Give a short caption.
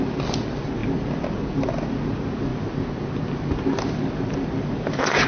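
Glossy pages of a large hardcover art book being turned by hand: paper rustling and crackling in four short bursts, over a steady low hum.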